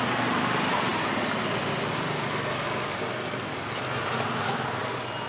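Road traffic: a motor vehicle's engine running steadily, easing off somewhat in the second half.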